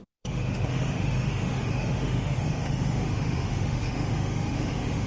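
A steady, low mechanical hum like an idling engine, over an even background noise. The sound drops out completely for a moment just after the start.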